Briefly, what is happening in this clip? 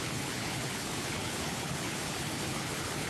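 Stream water pouring over a small concrete check dam and splashing into a rocky pool: a steady, loud rushing of falling water.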